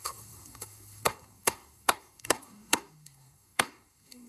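Meat cleaver chopping grilled chicken on bone on a round wooden chopping board. It makes a series of sharp chops, about two a second, with a short pause before the last one.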